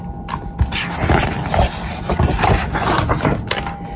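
Paper rustling and a series of irregular soft knocks as a hardback picture book is handled and its page is turned.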